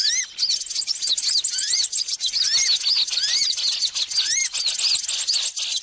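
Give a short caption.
A bird-trapping lure call: dense, continuous high-pitched bird chirping and twittering.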